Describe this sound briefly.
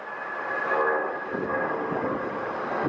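Boeing 757 freighter's two jet engines at takeoff thrust during the takeoff roll and rotation: a continuous roar.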